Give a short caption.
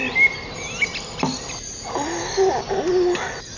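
Forest ambience of birds chirping over a faint insect hum.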